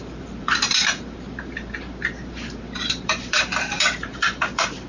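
Hard plastic card holders clicking and clattering as they are handled and sorted through, likely while looking for a larger magnetic card holder. A short brushing clatter comes about a second in, then a quick run of sharp clicks near the end.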